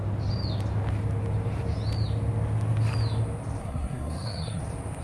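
A bird repeating a short, high, arched chirp about once a second, over a low rumble that fades about three and a half seconds in.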